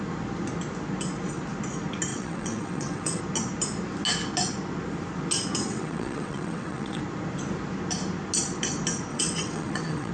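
Metal fork clinking and scraping against a ceramic plate while eating, in scattered light taps, with a few sharper clinks about four and a half seconds in and again near the end. A steady low hum runs underneath.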